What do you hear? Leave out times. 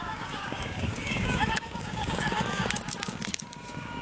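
Spectators shouting and cheering on racing horses, many voices overlapping.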